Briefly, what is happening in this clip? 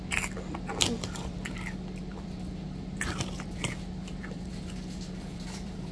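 Cheetos being bitten and chewed close to the microphone: scattered soft crunches over a steady low hum.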